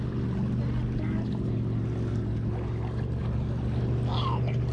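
Motorboat engine running steadily on the lake: a low, even drone that neither rises nor falls.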